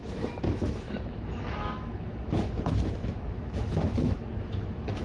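Cardboard toy boxes being handled and lifted off a table, with a few separate dull knocks.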